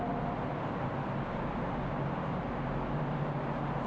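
Steady background noise with a low, even hum under it and no distinct events.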